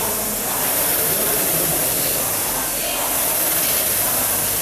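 Concept2 rowing machine's fan flywheel whooshing as it is rowed hard, the rush of air swelling and easing with each stroke about every two seconds.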